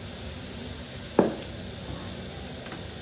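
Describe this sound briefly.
Dosa batter sizzling with a steady high hiss on a hot tawa as it is poured and spread in a spiral with a ladle.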